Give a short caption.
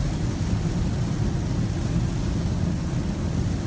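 Inside the cabin of a 2016 Audi Q5 3.0 TDI cruising at about 55 mph on a rain-soaked road: a steady low rumble of tyres and drivetrain.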